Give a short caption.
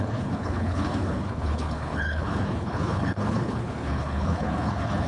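Heavy armoured military vehicle's engine running with a loud, steady low rumble that swells and eases, with a few faint short squeaks over it.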